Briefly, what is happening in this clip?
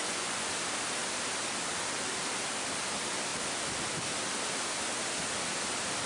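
Kuang Si waterfall pouring down its tiered cliff: a loud, steady rush of falling water.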